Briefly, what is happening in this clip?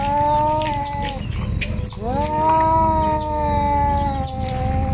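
Two cats yowling at each other in a face-to-face standoff.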